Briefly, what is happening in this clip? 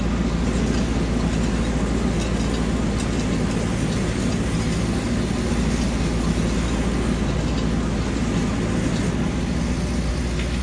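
1955 Ferguson TO35 tractor's four-cylinder engine running steadily while it drives a rear snowblower through wet snow.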